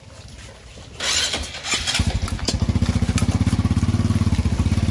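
A motorcycle engine starts about one and a half seconds in and then runs at a steady idle with a fast, even low pulse.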